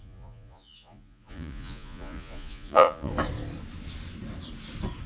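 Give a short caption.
Chickens clucking and peeping in repeated short, falling chirps.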